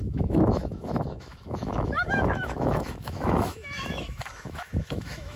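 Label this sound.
wind noise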